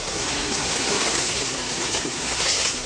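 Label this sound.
wind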